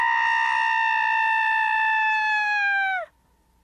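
A single long, high-pitched shriek held at almost one pitch for over three seconds, sagging slightly, then sliding down and cutting off near the end.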